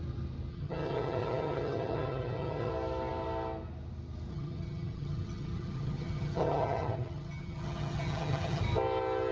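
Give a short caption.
A train rolling past with a steady rumble and clatter of wheels on rail. After an abrupt change, a locomotive horn sounds four blasts, long, long, short, long, the standard signal for a grade crossing, over the low rumble of the train.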